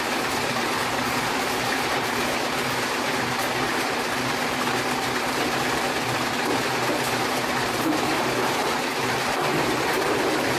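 OVO LUX 8000 egg sorting machine running after being switched on, an even mechanical noise with a steady hum. From about six and a half seconds in, occasional sharp clicks and knocks join in.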